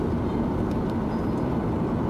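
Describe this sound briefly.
Steady low rumble and hum inside the cabin of a Boeing 737-800 taxiing, its CFM56 jet engines running at low thrust.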